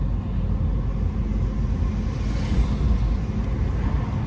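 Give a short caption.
Car driving through city streets: a steady low rumble of engine and tyres on the road, with a few faint brief noises from passing traffic.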